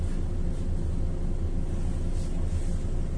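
Inside a LiAZ-4292 city bus on the move: steady engine drone and road noise.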